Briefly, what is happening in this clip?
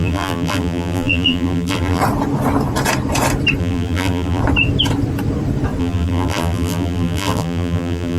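Baby chicks in a brooder, faint: a scatter of small taps and clicks from pecking and scratching, with a few very short, soft peeps. A steady low hum runs underneath.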